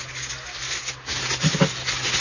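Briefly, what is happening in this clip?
Clear plastic bag crinkling and rustling as it is pulled off a cardboard box, over a low steady hum.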